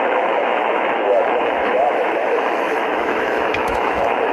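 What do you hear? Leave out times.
Shortwave static and hiss from an Icom IC-R30 receiver tuned to 6.955 MHz upper sideband, with a weak voice broadcast barely showing through the noise.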